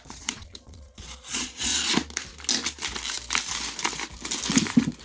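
Kraft paper mailer envelope being torn open by hand at its sealed top flap, the paper crinkling and tearing in irregular bursts.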